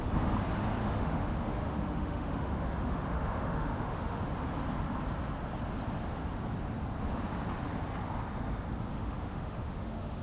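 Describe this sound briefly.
Steady city street ambience with a low rumble of traffic.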